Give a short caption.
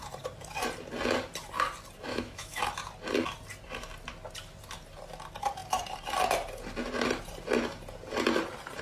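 Hard crushed ice being chewed close to the microphone.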